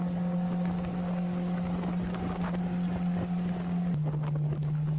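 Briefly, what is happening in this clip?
Mercury outboard with a water-jet drive pushing a planing boat at speed.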